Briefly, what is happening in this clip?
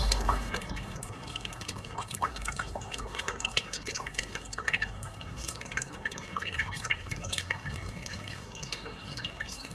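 Thin stream of tap water trickling and dripping into cupped hands, with a small bird bathing and splashing in the pooled water.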